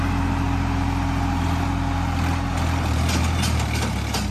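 Swaraj 963 FE tractor's diesel engine running steadily at moderate revs as the tractor rolls slowly forward. A few light clicks sound over it about three to four seconds in.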